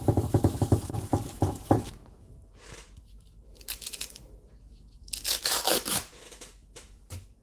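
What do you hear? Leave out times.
Masking tape being peeled off a wrinkle-painted valve cover in several ripping pulls.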